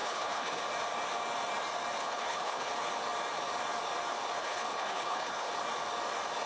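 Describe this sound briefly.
Handheld electric heat gun running steadily: the rush of its fan's airflow with a steady whine on top.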